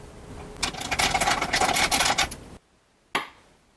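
A quick run of light metallic clicks and rattles as a small aluminum AN hose end is handled against a valve cover fitting. The clicks cut off suddenly, followed by one short click.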